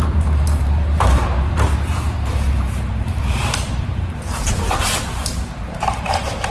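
Hands working a carbon-fibre front lip spoiler being fitted to the underside of a car's bumper: one sharp knock about a second in, then light clicks and scrapes, over a steady low hum.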